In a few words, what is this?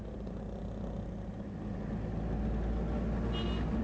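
van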